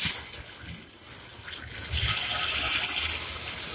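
Hot oil sizzling in a frying pan as masala-coated steamed egg pieces are laid in to fry. The sizzle fades about half a second in and starts up again about two seconds in, as a second piece goes into the oil.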